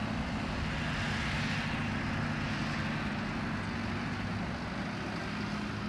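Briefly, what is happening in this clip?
Tractor engines running steadily as the machines drive across a hay field: a continuous engine drone.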